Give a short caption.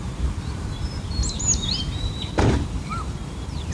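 Small birds chirping repeatedly in a garden.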